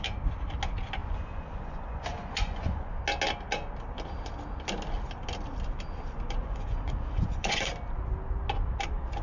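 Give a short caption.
Hands working stiff electrical wires and a hand tool inside a metal time-switch box: scattered small clicks, taps and light metallic rattles, over a low steady rumble.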